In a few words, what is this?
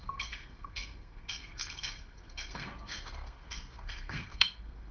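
wrench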